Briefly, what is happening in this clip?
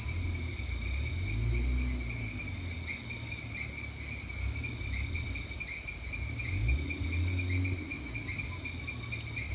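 Dense insect chorus of crickets and similar insects: several steady, high-pitched trills layered together, continuing without a break.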